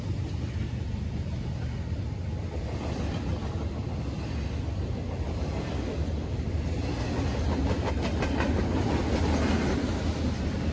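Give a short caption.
Freight train passing close by.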